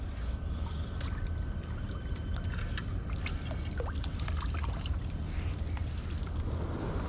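A small jack thrashing and splashing at the water's surface as it is reeled in on a spinning rod, with scattered short clicks, over a steady low rumble.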